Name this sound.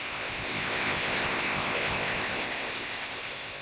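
ocean surf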